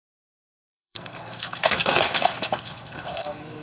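Silence for about a second, then a quick flurry of sharp strikes from rattan swords hitting shields and armour in armoured combat, loudest near the middle, followed by a faint voice.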